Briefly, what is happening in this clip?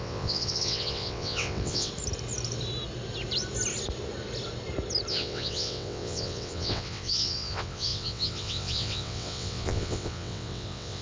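Small songbirds chirping and singing in short, high phrases, faint over a low background hum, with several sharp clicks.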